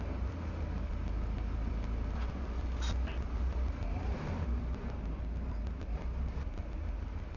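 A car running, a loud steady low rumble with road and wind noise over it.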